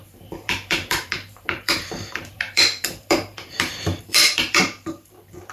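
Metal spoon stirring a thick yogurt-and-spice marinade in a ceramic bowl: irregular clinks and scrapes of the spoon against the bowl, the loudest knock about three and a half seconds in.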